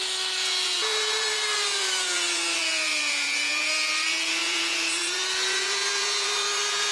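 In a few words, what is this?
rotary tool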